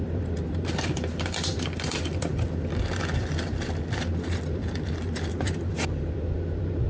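Paper bag of sliced almonds crinkling and crackling as it is handled, loudest about one and a half seconds in, then almond slices trickling and pattering into a steel pot in small scattered ticks.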